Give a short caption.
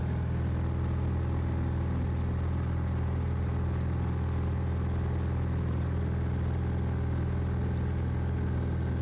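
Cessna 172B's six-cylinder Continental O-300 engine and propeller running steadily at climb power during the climb-out after takeoff, heard from inside the cabin as a loud, even drone.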